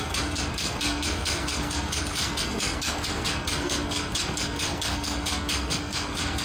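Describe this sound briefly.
Antique tractor engine running steadily under way.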